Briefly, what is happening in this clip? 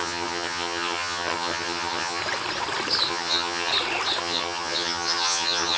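Creek water running steadily.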